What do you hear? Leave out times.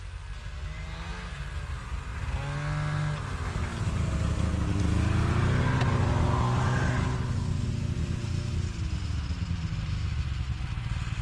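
Snowmobile engines running and revving.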